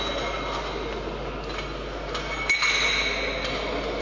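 Metal weight plates on a barbell clanking as the plates are changed. There are a few sharp metal knocks that ring on briefly, the loudest about two-thirds of the way through.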